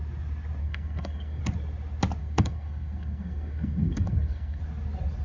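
Typing on a laptop keyboard: a handful of separate key clicks, unevenly spaced, over a steady low hum.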